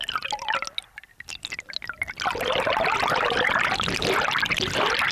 Ústí nad Labem-město, Czech Republic - bilina
tak tiekla bilina
Ústí nad Labem-Ústí nad Labem-město, Czech Republic, 6 March 2013